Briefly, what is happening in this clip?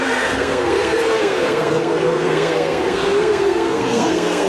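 Engines of several kart-cross cars racing past on a dirt track. Their notes overlap and keep rising and falling as the drivers rev and lift.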